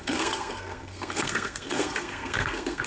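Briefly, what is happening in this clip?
Crunchy wheat crisp topped with avocado bitten into.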